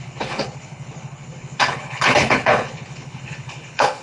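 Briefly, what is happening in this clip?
Wooden cabinet door being handled and offered up to a kitchen wall cabinet for fitting.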